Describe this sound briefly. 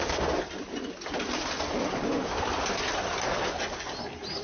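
Domestic pigeons cooing, with a few short sharp clicks among them.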